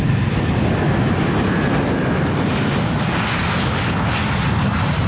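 Rolls-Royce Trent 700 turbofans of an Airbus A330-300 at takeoff power as the jet lifts off and climbs past: a loud, steady jet noise whose hissing upper edge grows stronger around the middle.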